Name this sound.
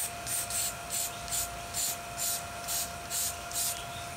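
pencil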